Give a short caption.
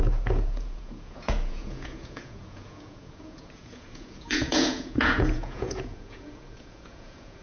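Silicone spatulas stirring and scraping slime in glass bowls, with soft clicks and clatter of utensils against glass and plastic bottles picked up and set down.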